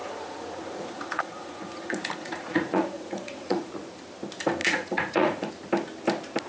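Kitchen utensils tapping and scraping against a glass mixing bowl while scone batter is mixed: scattered light clicks and knocks that grow busier and louder in the second half.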